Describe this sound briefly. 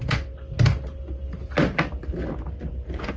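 A few clicks and knocks.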